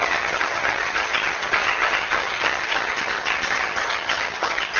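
Crowd of guests applauding, many hands clapping together, easing off slightly toward the end.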